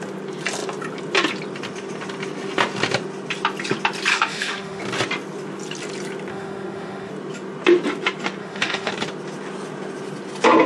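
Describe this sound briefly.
Wooden spatula stirring blended white peanut sauce in a frying pan: liquid sloshing, with scattered clacks of the spatula against the pan.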